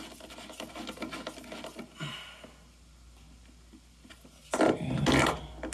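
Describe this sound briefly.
A peg bolt being screwed into an e-bike frame by hand: faint scraping and rubbing of the threads with small ticks.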